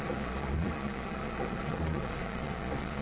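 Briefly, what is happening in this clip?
A vehicle's engine running.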